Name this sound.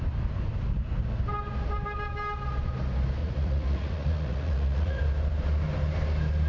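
car horn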